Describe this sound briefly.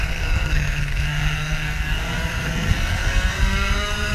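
IAME two-stroke kart engine heard onboard at racing speed, its pitch climbing and falling again and again as the throttle opens and closes, over a heavy rush of wind on the microphone.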